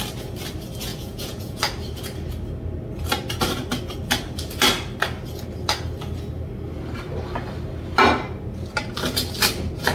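Knife cutting through the crisp, flaky phyllo crust of a baked cheese pie (zelnik) in an enamelled pan: scattered dry crackles and crunches, with two sharper ones about four and a half and seven and a half seconds in.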